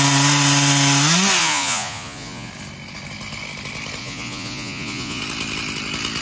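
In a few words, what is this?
chainsaw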